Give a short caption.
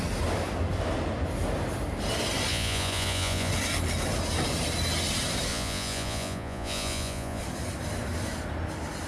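Empty autorack freight cars rolling past, steel wheels rumbling and clattering on the rails with some wheel squeal.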